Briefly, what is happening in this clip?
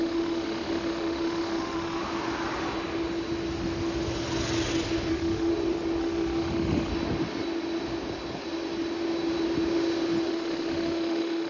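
Jet airliner engine noise: a steady drone with a constant low hum, and two brief swells of hiss.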